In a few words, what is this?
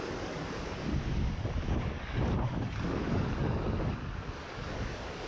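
ocean waves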